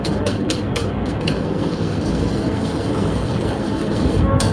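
Wire whisk beating a runny egg-and-milk batter in a shallow bowl: faint, rhythmic clicking of the whisk against the bowl, about four or five strokes a second, growing clearer near the end.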